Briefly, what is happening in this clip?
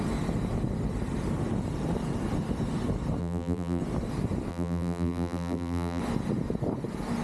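Steady low rumble of wind and road noise from riding along, dense and constant.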